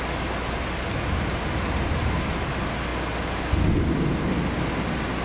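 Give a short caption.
Steady heavy rain, with thunder.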